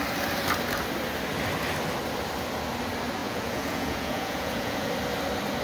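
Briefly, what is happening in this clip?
HO-scale model train running along the layout track: a steady whirring hum from the locomotive's motor and wheels on the rails.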